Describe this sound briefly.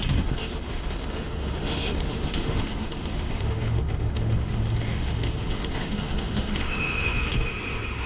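telemax tracked robot climbing down metal stairs.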